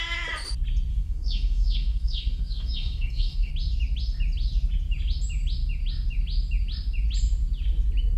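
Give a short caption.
Birds chirping over a low steady rumble.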